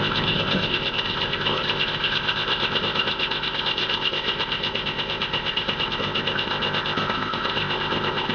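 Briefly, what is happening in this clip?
JENZ HEM 593-R truck-mounted wood chipper running under load, chipping poplar trunks fed in by its crane. Its engine and chipping drum make a loud, steady machine noise.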